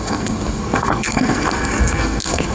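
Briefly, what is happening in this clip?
Close-miked eating sounds of a person biting into and chewing a stuffed cabbage roll: irregular soft wet clicks and smacks of the mouth.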